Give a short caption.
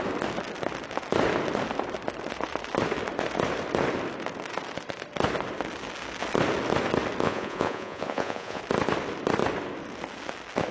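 Fireworks, aerial rockets and firecrackers, going off in a dense, near-continuous barrage of overlapping bangs.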